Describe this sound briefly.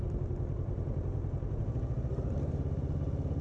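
Motorcycle riding sound: wind rush over the engine of a Kawasaki Ninja 650 parallel-twin sportbike.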